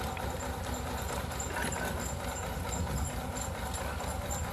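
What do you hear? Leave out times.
5/8-scale Wood Brothers 22/70 steam traction engine running as it drives slowly along.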